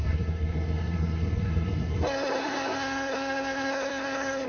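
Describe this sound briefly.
Locomotive air horn sounding the grade-crossing signal, long, long, short, long, with the last blast held longest, over the steady low rumble of a train on the rails.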